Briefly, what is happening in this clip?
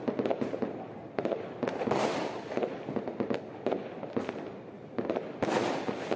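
New Year fireworks going off.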